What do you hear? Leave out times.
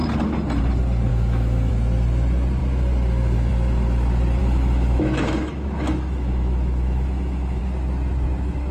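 The diesel engine of a 2002 JCB JS130 tracked excavator running, its low steady hum swelling and dipping as the hydraulics move the boom and bucket.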